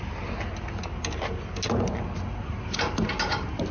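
Scattered clicks and knocks, one louder thump about two seconds in, over the low steady rumble of a vehicle.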